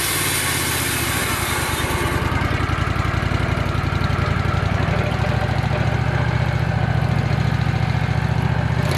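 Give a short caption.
Wood-Mizer LX150 band sawmill's gas engine running.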